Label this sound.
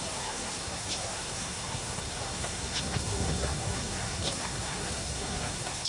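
bird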